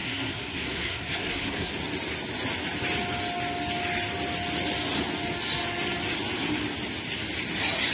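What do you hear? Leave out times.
Indian Railways covered freight wagons rolling past close by: a steady rumble and clatter of steel wheels on the rails.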